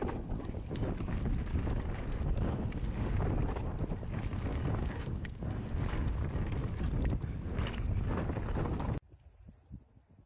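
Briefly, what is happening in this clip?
Mountain bike ridden fast down a dirt trail, heard from a handlebar-mounted camera: wind buffeting the microphone over the rumble and rattle of tyres and bike, loud and steady for most of the time.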